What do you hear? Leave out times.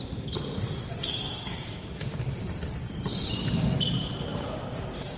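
Basketball shoes squeaking on an indoor hardwood court, many short high squeaks as players cut and stop, with a few thuds.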